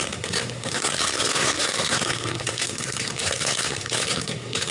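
Plastic candy bag crinkling and rustling irregularly as it is handled.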